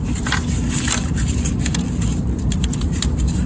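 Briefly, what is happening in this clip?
Plastic electrical connectors being pushed onto fuel injectors by hand, with scattered sharp clicks as they seat and handling noise from the wiring harness, over a steady low hum.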